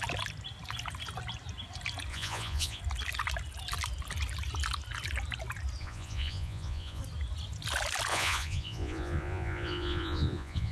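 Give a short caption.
Hands sloshing and groping through shallow muddy water, with a steady low churn and many short splashes and drips.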